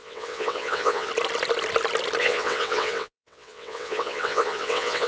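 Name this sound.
water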